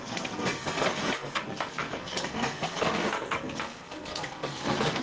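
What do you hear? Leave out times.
Automatic seedling-tray transplanter machine running: a steady motor hum under a fast, irregular clatter of clicks and knocks from its mechanism.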